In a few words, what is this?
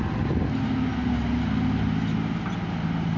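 truck engine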